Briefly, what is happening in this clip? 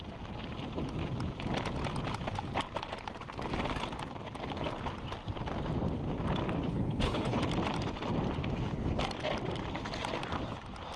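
Mountain bike descending fast over a rocky dirt trail: tyres crunching over stones and the bike clattering and rattling, a dense run of small knocks and impacts.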